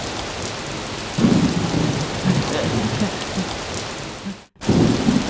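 Heavy rain pouring down steadily, with a low rumble coming in about one and a half seconds in. The sound cuts out for a moment near the end and then returns.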